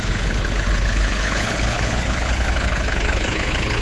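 A vehicle's engine running steadily with road and wind noise, heard while riding along; the sound is loudest at the low end.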